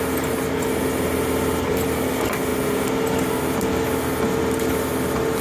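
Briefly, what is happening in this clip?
John Deere compact tractor's diesel engine running steadily under hydraulic load while its backhoe digs out a tree stump, with a handful of sharp cracks and knocks as the bucket tears at the roots.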